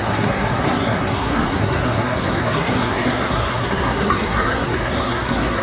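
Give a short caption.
Hot oil sizzling and bubbling steadily in a small saucepan as bacon-wrapped chicken bites deep-fry.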